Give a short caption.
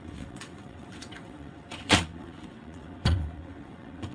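Kitchen handling sounds over a steady low hum.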